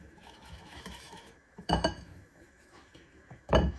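Fine-mesh metal sieve of flour tapped and shaken over a glass mixing bowl: two sharp knocks with a short clinking ring, about two seconds apart, with a faint rustle of sifting flour between.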